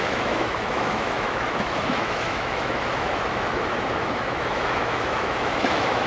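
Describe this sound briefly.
Steady rush of sea water and waves washing.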